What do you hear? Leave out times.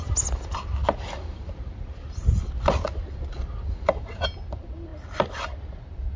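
A knife slicing through a green bell pepper on a cutting board.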